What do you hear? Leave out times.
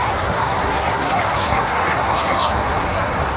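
V/Line VLocity diesel multiple unit rumbling low as it moves away.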